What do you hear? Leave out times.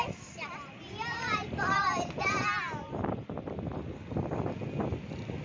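Young girls singing a circle-game rhyme together in high voices, in short phrases with brief breaks.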